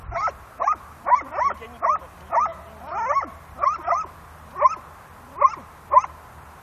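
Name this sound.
dog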